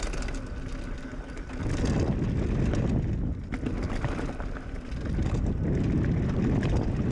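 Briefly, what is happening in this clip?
Wind buffeting the microphone on a mountain bike ridden fast down dirt singletrack, with tyre noise on the dirt and clicks and rattles from the bike over bumps.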